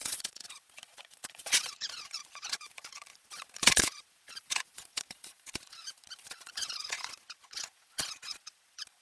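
Steel bar pieces and clamps being handled and clamped together on a workbench: irregular clinks, scrapes and squeaks, with one loud knock about three and a half seconds in.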